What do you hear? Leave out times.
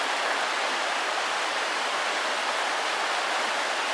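River water spilling over a low concrete dam and rushing over the rocks below: a steady rush of white water.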